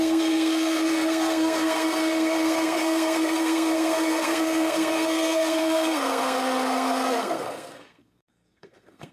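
Arno electric blender's motor running at full speed, spinning water and soap into foam in the jar, a loud steady hum. About six seconds in it drops to a lower pitch, then winds down and stops about two seconds later, followed by a few faint clicks.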